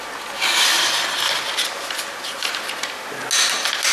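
A slip of paper rustling and scraping as it is slid between the 3D printer's nozzle and the taped print bed to check the nozzle-to-bed gap, with small ticks, then two sharp clicks about half a second apart near the end.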